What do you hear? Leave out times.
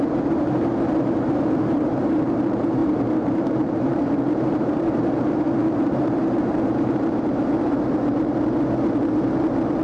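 Jet engine and airflow noise inside the cabin of a Boeing 767-300ER airliner climbing out after take-off: a loud, steady drone with a strong low hum.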